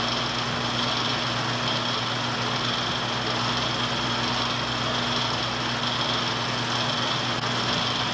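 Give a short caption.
Movie projector running: a steady mechanical whir with a low hum and a high whine, unchanging throughout.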